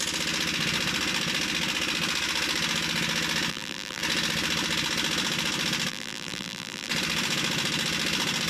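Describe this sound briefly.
A few faint tool clicks.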